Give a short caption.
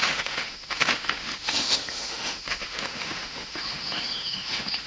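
Freshly picked wild mushrooms poured from a basket into a plastic crate.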